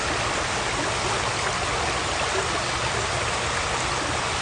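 Shallow creek running steadily over a concrete streambed, a continuous wash of water.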